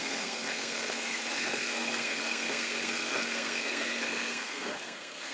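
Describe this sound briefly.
Ryobi 4.8-amp variable-speed jigsaw cutting a wooden board.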